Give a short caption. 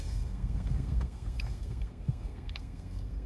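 2005 Toyota RAV4 driving slowly along a rutted, muddy dirt track, heard from inside the cabin: a steady low rumble of engine and tyres, with scattered short knocks and clicks as it rides over the ruts.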